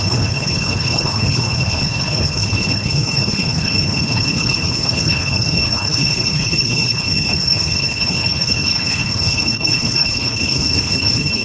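Steady outdoor background: a constant high-pitched whine holding one pitch throughout, over a low rumbling noise.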